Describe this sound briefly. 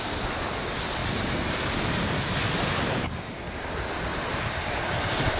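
Small surf breaking and washing up a sandy shore, a continuous rush that swells and eases, with wind buffeting the microphone.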